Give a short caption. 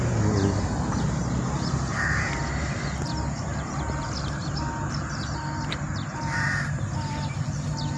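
Crows cawing now and then over open-air ambience.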